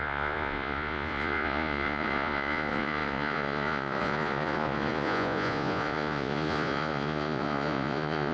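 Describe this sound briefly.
Jet engines of a Ryanair Boeing 737 climbing out overhead after takeoff.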